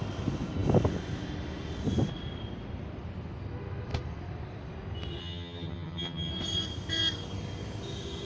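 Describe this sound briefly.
Busy city road traffic heard from inside a moving car: a steady rumble of engines and tyres.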